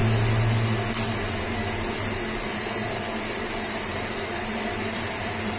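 A steady low hum with a faint hiss, loudest in the first second, and a single sharp click a little over a second in.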